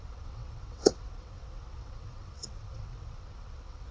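Two short clicks of a computer mouse against near silence, the first about a second in and a fainter one a second and a half later, advancing a presentation slide.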